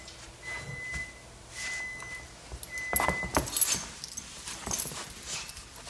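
A dog whining faintly in four thin, high, drawn-out tones of about half a second each, over some rustling and light metallic clinks.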